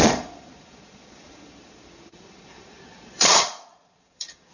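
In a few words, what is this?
slingshot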